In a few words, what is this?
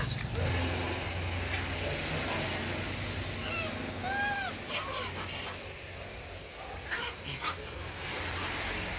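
animal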